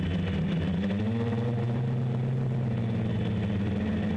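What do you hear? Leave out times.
Hexacopter's six brushless motors and 10-inch propellers droning steadily.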